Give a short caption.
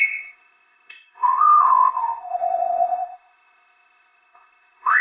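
African grey parrot whistling three short phrases with pauses between: a quick two-note whistle, a longer one sliding down in pitch, and a last one that swoops up and falls away.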